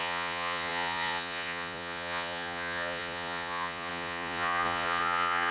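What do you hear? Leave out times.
Raised voices shouting encouragement to racing rowing crews.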